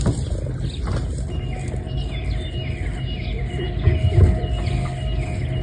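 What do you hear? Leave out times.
Birds calling: a rapid series of short, high, falling chirps, over a faint steady low hum.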